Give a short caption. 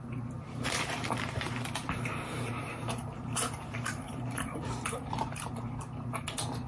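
Close-up chewing and biting of curly fries and a chicken tender sandwich.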